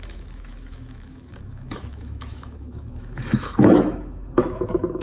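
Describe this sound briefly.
Hands kneading clear, sticky slime in a glass bowl, with rapid wet clicks and pops as it pulls and presses. After a short break, a hand presses frothy pink slime in a heart-shaped plastic container.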